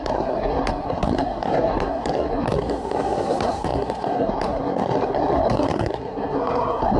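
New Year's Eve fireworks going off: an irregular series of sharp bangs, about two or three a second, over a steady background din, with a couple of short whistling glides.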